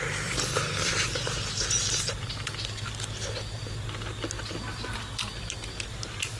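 A person chewing and smacking while eating cooked duck meat by hand, with a few sharp wet clicks of the lips and teeth spread through the second half.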